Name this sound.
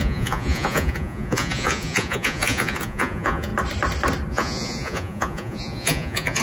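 clicking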